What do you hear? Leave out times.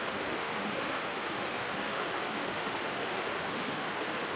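Shallow stream running over rocks and small riffles: a steady, unbroken rush of water.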